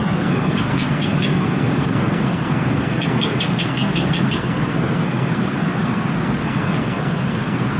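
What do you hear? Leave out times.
Steady outdoor background hiss with a few short, very high-pitched chirps.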